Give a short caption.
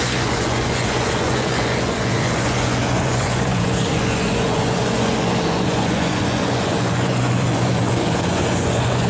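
Mil Mi-8-family transport helicopter hovering and descending to land. Its rotor and turbine noise is loud and steady, with a constant low hum underneath.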